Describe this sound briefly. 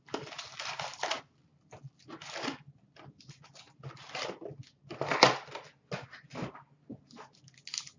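Hockey card hobby box being opened and its packs torn open by hand: cardboard and foil wrappers rustling, crinkling and tearing in irregular bursts.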